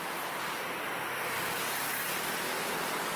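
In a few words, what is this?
vehicle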